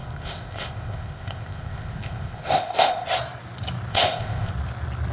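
Mouth sounds of eating braised oxtail by hand: wet smacks and sucking at the meat on the bone, a handful of short bursts, the loudest about three and four seconds in.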